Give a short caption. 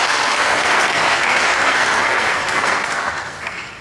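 Snooker audience applauding a well-judged safety shot. The applause swells quickly, holds steady.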